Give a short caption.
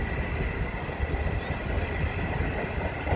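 Indian Pacific stainless-steel passenger carriages rolling past at speed.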